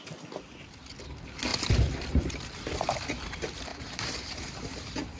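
Leaves and twigs of a shrub rustling and snapping as a hand pushes in and picks leaves, with a louder patch of rustling and knocks about two seconds in and a sharp snap a couple of seconds later.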